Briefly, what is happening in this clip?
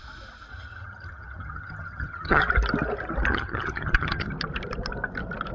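Underwater scuba breathing through a regulator.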